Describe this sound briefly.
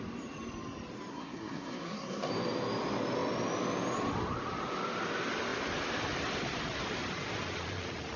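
Twin Swiwin 140 model turbine engines running together, a loud rushing jet noise with a high whine. The whine dips.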